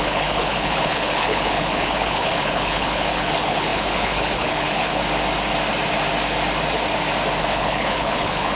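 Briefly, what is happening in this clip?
Aquarium water bubbling and trickling steadily, with a constant low hum underneath.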